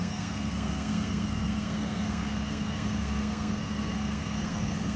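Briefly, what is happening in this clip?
A vehicle engine running steadily with a constant low hum.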